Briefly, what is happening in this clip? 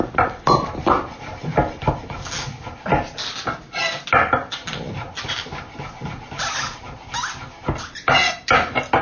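Kitchen knife slicing mushrooms on a wooden cutting board: irregular sharp knocks of the blade striking the board.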